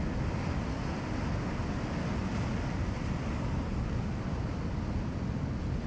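Ocean surf breaking and washing over shoreline rocks, a steady rush of water.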